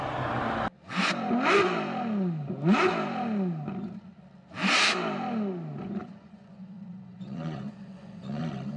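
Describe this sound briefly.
Ferrari California's V8 engine accelerating hard, its pitch climbing in repeated rising sweeps.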